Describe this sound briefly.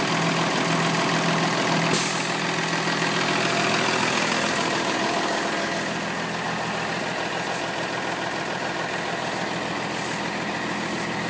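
1991 International 4800 truck engine idling steadily, heard close up, a little over a minute after a cold start.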